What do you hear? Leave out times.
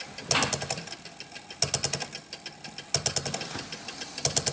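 Freshly wound Paris clock movement running.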